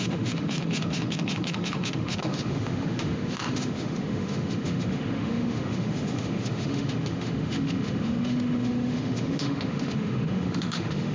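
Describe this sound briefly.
Small metallic clicks and scrapes as battery cable terminals are handled and fitted onto a 12-volt battery.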